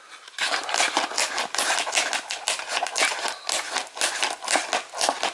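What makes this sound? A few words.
card insert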